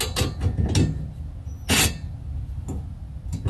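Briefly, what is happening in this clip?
Short trigger bursts of a cordless impact wrench tightening the glider's mounting bolts on the metal frame, with scattered mechanical clicks in between.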